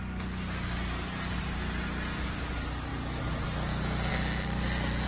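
Wire-feed (MIG) welder arc crackling and hissing steadily as a weld seam is run along a steel part, starting about half a second in, over a steady low machine hum.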